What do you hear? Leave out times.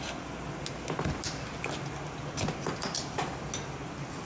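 Light clicks and taps of small wooden strips and a card model piece being handled and set down on a cutting mat.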